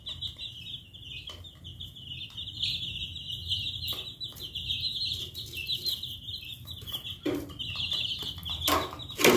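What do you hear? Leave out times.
A crowd of young chickens (chicks) peeping continuously in a dense, high-pitched chorus.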